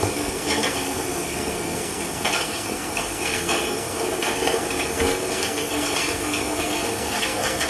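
Rally car cabin on the move: the engine running under a constant irregular clatter and rattling.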